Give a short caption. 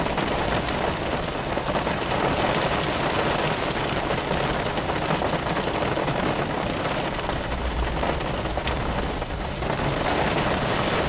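Heavy rain falling steadily.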